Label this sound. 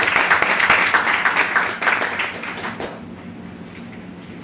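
applause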